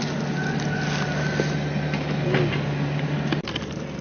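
Hooked carp splashing and thrashing in shallow water among water hyacinth as it is pulled to the bank, with scattered sharp splashes. A steady low hum runs underneath and cuts off suddenly near the end.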